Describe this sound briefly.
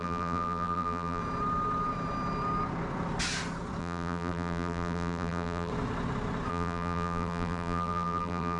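Heavy wrecker's diesel engine running steadily while a backup alarm beeps in three long runs.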